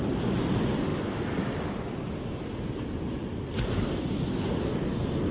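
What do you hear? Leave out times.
Ocean surf breaking and washing up the beach in foam, with wind buffeting the microphone.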